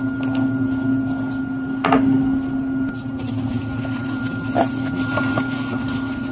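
A steady electrical hum with a fainter higher tone above it, broken by two short sharp knocks, about two seconds in and again near five seconds.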